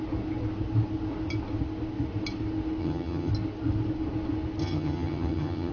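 Miele W Classic front-loading washing machine in its wash cycle: a steady motor hum as the drum turns the wet laundry, with four light clinking ticks spread through it.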